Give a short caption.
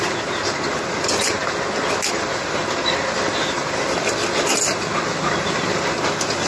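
Knife blade scraping and cutting a small tilapia by hand.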